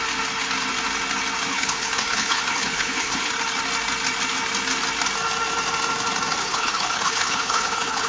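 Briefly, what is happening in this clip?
Small Duck stair-climbing slide toy running on 9 V from a bench power supply: its small electric motor whines steadily while the plastic moving-stair mechanism clatters.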